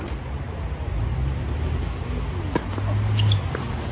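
Sharp pops of tennis balls on hard courts, two clear ones about a second apart near the end, over a low steady rumble.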